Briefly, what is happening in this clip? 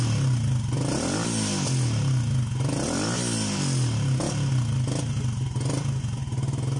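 Yamaha Y15ZR's 150 cc single-cylinder four-stroke engine breathing through a YYPang 28 mm 'cutting standard' exhaust. It is blipped into several quick revs that rise and fall.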